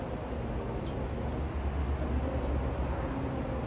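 A 6000 lb ATV electric winch running under load as it hauls a small car up onto its nose: a steady low motor hum.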